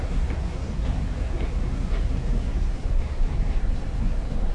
Recording from my garden just as lockdown is really easing, on World Listening Day using Rode microphones in ORTF configuration onto a Zoom F6 recorder. Weather conditions are light rain #wld2020 #worldisteningday
18 July 2020, 11:00